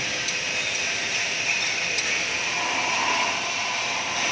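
Two light metallic clinks of a hand wrench against a forklift engine's cylinder head and valve gear, over a steady background noise.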